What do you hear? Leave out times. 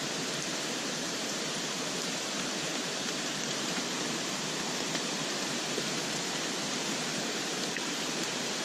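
Steady hiss of rain falling on a shallow, rocky stream, mixed with the water running over the riffle. Two sharp clicks stand out.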